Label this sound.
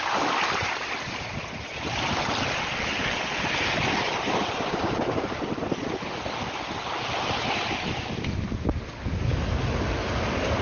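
ocean waves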